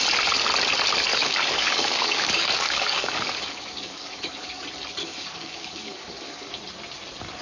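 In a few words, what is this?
frying, rain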